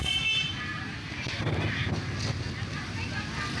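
Busy produce-market background: a steady low rumble of surrounding noise, with a brief voice in the distance just after the start.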